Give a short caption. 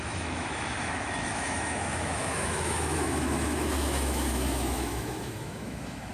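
Four-engine turboprop military transport, a C-130 Hercules type, flying low overhead on approach.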